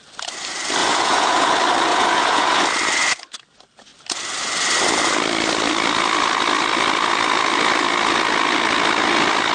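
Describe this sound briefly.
Milling machine running as it machines a radius onto a solid cast-iron cylinder in steps: long stretches of steady machine noise broken by several short breaks.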